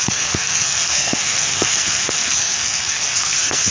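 Trout frying in butter in a pan over a wood campfire: a steady sizzle with scattered sharp pops and crackles.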